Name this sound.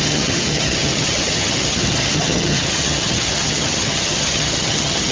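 waterfall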